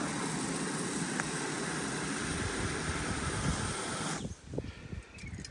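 Aerosol can of Sika Boom high-yield expanding foam spraying through its straw nozzle into a drilled hole: a steady hiss that cuts off about four seconds in.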